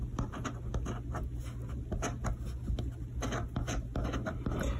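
A coin scraping the latex coating off a scratch-off lottery ticket: a run of short, faint scratching strokes.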